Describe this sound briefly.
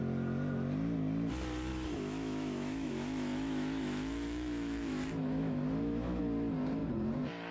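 Ford Mustang Hoonicorn V2's twin-turbo V8 spinning donuts, its revs rising and falling over and over, with the tyres squealing and skidding. The sound jumps abruptly a few times.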